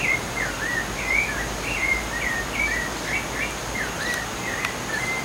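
Rufous-bellied thrush singing: an unbroken run of short whistled notes that slide up and down, a few each second.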